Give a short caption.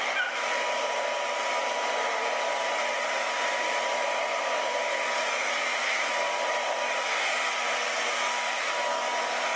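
Handheld hair dryer blowing steadily, a rush of air with a steady whining tone.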